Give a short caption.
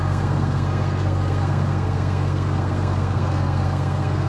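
Tractor engine running steadily.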